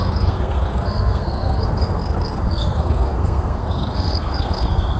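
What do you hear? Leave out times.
Insects chirping.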